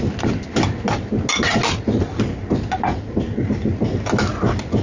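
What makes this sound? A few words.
pressure cooker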